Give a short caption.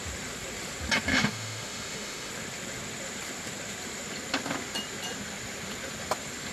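A few sharp clinks and knocks of a ladle against a metal pot and a ceramic bowl while food is served.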